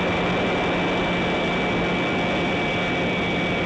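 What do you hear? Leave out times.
Radio-controlled model aircraft's motor and propeller, heard through its onboard camera: a loud, steady whine over rushing wind noise.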